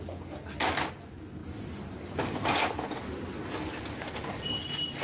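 Plastic paper cassette of a Canon iR copier being handled and slid into place: two short scraping slides, about a second in and again near three seconds, over a steady low hum.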